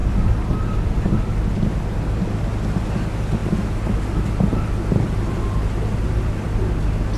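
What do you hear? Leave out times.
Wind buffeting the microphone: a steady low rumble, with faint background noise from the arena.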